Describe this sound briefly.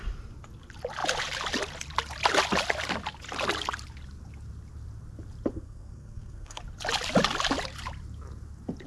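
Water sloshing and splashing against a small skiff in short, irregular bursts, over a steady low hum.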